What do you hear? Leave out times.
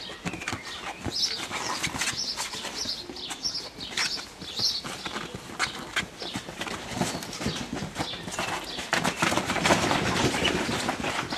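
A litter of puppies squeaking and whining over the scuffling and rustling of their play.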